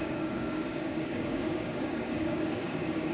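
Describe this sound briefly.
Pet grooming dryer blowing a dog's coat dry.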